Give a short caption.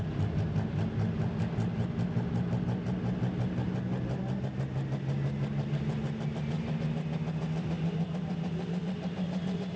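Diesel pulling tractor under full load hauling the weight-transfer sled, its engine note climbing slowly.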